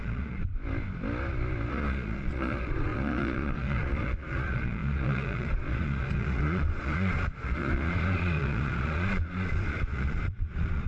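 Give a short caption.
Motocross bike engine at race pace, heard from a helmet-mounted camera, its pitch rising and falling over and over as the rider revs, shifts and rolls off for corners. A steady rush of noise lies under it, broken by brief knocks.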